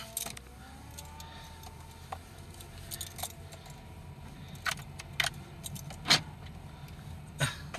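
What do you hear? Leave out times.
Steady low rumble of a car's engine and tyres heard from inside the cab while driving slowly, with scattered light clicks and jingles like keys swinging on the ignition ring.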